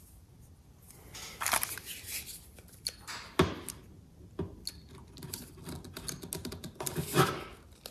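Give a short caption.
Small hand-tool work on a bench.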